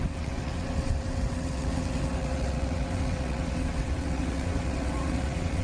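Fire trucks' diesel engines running steadily under load, with a constant droning hum, as they pump a water jet and work the aerial ladder.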